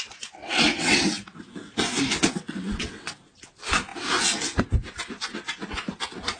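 Close-miked eating sounds: wet chewing, smacking and slurping of sauce-coated goat head meat, with heavy breaths. Sticky clicks come irregularly throughout as greasy fingers pull the meat apart.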